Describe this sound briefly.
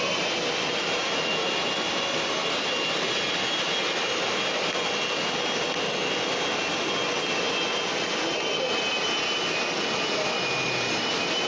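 Boeing 757 freighter's twin jet engines at taxi power: a steady rush with a high whine.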